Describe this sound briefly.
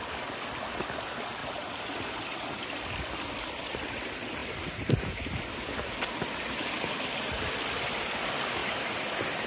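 Small hill stream running and splashing over rocks, a steady rush of water, with a couple of sharp clicks of boots on the stony path.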